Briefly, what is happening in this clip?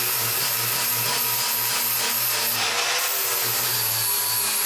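Angle grinder with an 80-grit flap disc grinding the edge of a steel mower blade clamped in a vise.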